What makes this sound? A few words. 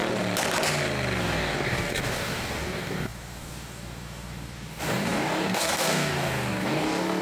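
car exhaust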